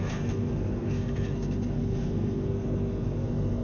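Steady hum and rumble of a passenger train heard from inside the carriage, with a few faint clicks in the first two seconds.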